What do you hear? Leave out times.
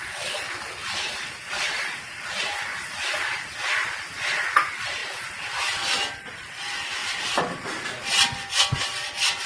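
Metal spatula scraping and stirring besan roasting in ghee in a metal kadai: repeated rasping strokes against the pan's bottom and sides.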